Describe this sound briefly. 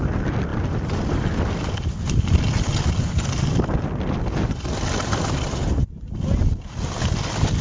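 Wind rushing over the microphone of a camera carried by a skier moving downhill, mixed with the scraping hiss of skis on snow.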